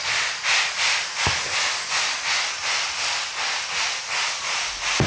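Standing steam locomotive panting rhythmically, a little over two hissing beats a second, the way a stationary steam engine's air pump works. Firework bursts boom twice over it: a short thump about one and a half seconds in and a louder one near the end.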